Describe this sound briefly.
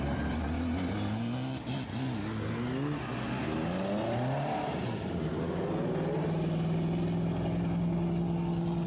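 Race cars driving past one after another, their engines revving up and down through gear changes and holding steady notes between.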